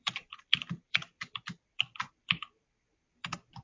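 Computer keyboard being typed on: quick runs of key clicks, with a short pause about three-quarters of the way through before the typing resumes.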